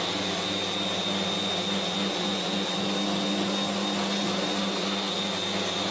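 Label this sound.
sander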